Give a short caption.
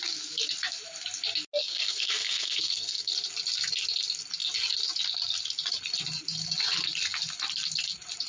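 Samosas deep-frying in hot oil in a wok.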